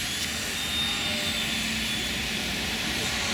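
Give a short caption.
Aeroworks Su-31 radio-controlled aerobatic model plane in flight, its motor and propeller giving a thin high whine.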